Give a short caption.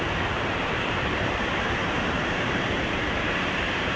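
Boeing 767's twin jet engines at takeoff thrust during the takeoff roll: a steady roar that eases slightly as the airliner pulls away.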